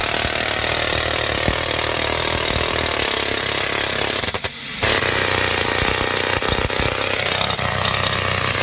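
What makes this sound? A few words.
jackhammer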